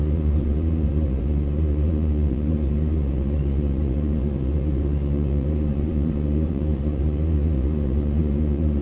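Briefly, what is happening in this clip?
Steady jet engine and airflow noise in the cabin of an Airbus A320-family airliner climbing after take-off: a loud low rumble.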